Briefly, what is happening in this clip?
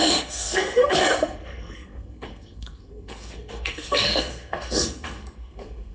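Sharp, breathy exhalations and gasps from a mouth burning from spicy noodles.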